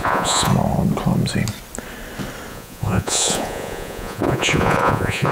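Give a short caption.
A man speaking softly, close to a whisper, in a few short phrases with hissing s-sounds.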